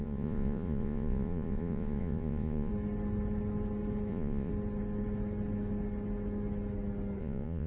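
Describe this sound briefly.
Light aircraft's engine running steadily.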